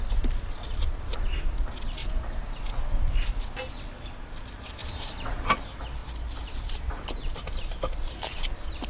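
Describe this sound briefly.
A small knife peeling onions by hand: scattered sharp clicks and crackles as the blade cuts and tears the dry, papery onion skins.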